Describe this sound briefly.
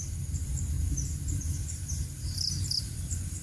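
Outdoor ambience of insects and crickets: a steady high thin drone with scattered short high chirps over a low steady rumble.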